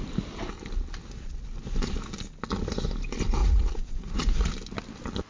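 Camera handling noise: a low rumble with irregular small knocks and scrapes as a handheld camera is moved about. It cuts off suddenly near the end.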